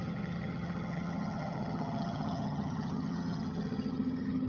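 DJI Phantom 3 quadcopter hovering in place, its propellers giving a steady, even hum.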